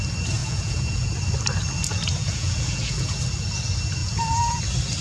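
Outdoor background noise: a steady low rumble with faint, continuous high-pitched tones and a few soft clicks. A brief whistle-like call comes about four seconds in.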